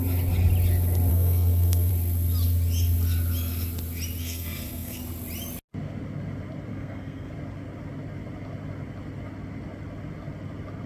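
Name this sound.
birds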